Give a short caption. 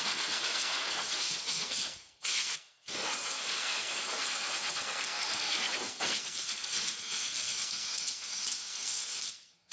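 Compressed-air blow gun hissing in long loud blasts, blowing leftover sandblasting grit off a bare engine block, with four brief pauses where the trigger is let go.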